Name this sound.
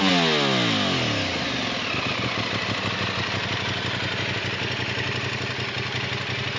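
motorcycle engine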